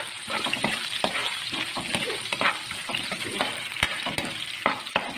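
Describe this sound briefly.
Sliced onion and garlic sautéing in oil in a stainless steel wok: a steady sizzle with a metal spoon scraping and clicking against the pan as they are stirred.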